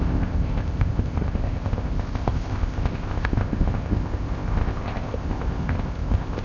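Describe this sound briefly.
Volcanic eruption rumbling steadily: a deep, even roar with faint scattered crackles, mixed with wind buffeting the microphone.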